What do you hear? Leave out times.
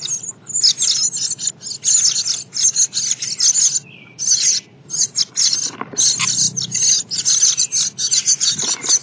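House wren nestlings begging at close range from the nest inside the camera housing.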